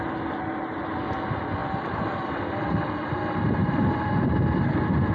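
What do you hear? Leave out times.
Sur-Ron X electric dirt bike's motor whining under way.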